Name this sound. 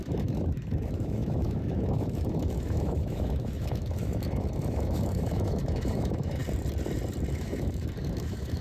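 wind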